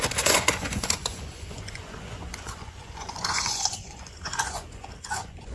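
Crunchy chewing and biting of fried chicken, in faint irregular bursts.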